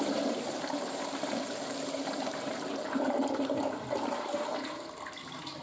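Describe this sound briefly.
Western-style toilet flushed with a wall-mounted button: water rushes into the bowl and swirls down the drain.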